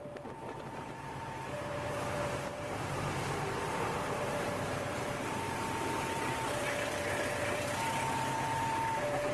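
Diesel-hauled passenger train passing close by: the locomotive's engine at first, then the steady noise of the coaches' wheels on the rails, growing louder. Over it the level-crossing warning sirens sound a high and a low tone in turn, each about a second long.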